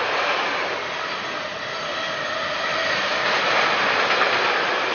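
Freight train of empty flat wagons rolling past, its wheels running on the rails in a steady loud rush with a faint high ringing, as the last wagons go by.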